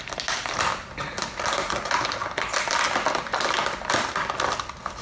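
Plastic snack bag crinkling and crackling as it is worked open by hand: a busy run of small, irregular sharp clicks.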